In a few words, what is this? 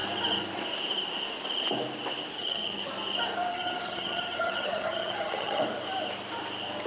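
insects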